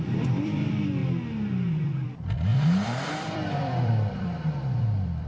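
Car engine revved twice while parked, each rev rising in pitch and falling back toward idle, the second longer than the first.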